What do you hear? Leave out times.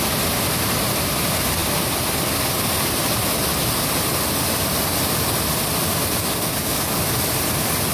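Steady rushing of a creek and small waterfall, an even hiss of moving water.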